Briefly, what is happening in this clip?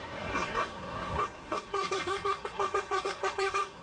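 Truck air horns sounding as big rigs drive past.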